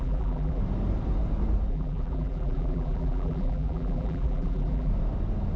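Steady road and engine noise of a car driving along at speed: a constant low rumble with a hiss of tyres above it and no distinct events.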